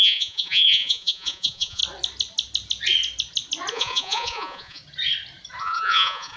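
Cockatiel chicks begging while an adult cockatiel feeds them: a fast, rhythmic chittering of about eight pulses a second, with louder raspy calls on top, and more varied squawks in the middle.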